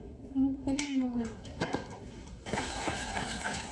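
A voice speaking briefly over kitchen handling sounds: a couple of sharp clicks as a small plastic seasoning container is handled at the stove.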